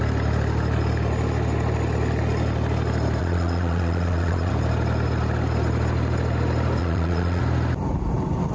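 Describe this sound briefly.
An engine running steadily at constant speed.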